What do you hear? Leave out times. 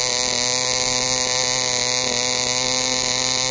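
1959 Allbon Bambi 0.15 cc two-stroke model diesel engine running steadily at high speed, turning a small nylon propeller: a continuous high-pitched buzz whose pitch wavers slightly now and then.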